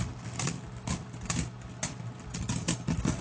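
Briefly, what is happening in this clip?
Two Beyblade Burst spinning tops, Cyclops and a Fafnir, clashing again and again in a plastic stadium.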